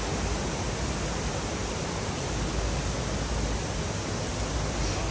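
Forest stream water rushing steadily, an even unbroken hiss.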